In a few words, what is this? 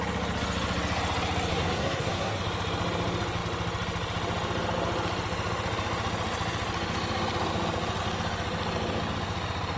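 motorcycle engine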